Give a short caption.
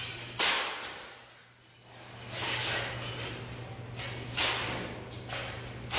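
Sledgehammer blows smashing objects on a wooden stump block: a long run of heavy, irregular impacts with crashes and clatter of breaking debris. A steady low hum runs underneath for much of it.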